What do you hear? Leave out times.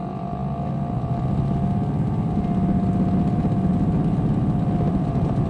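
Caterpillar C13 ACERT diesel engine of a 2007 MCI D4500CL coach, heard from on board. It runs loud with a high whine over it.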